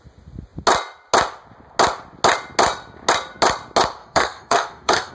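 A Glock 19 Gen 3 9mm pistol firing a rapid string of about fifteen shots, two to three a second, starting about a second in.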